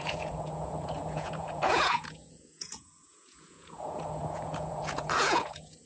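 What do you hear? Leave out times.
Zippers on small silicone unicorn-shaped pouches being handled and pulled open, amid soft handling noise.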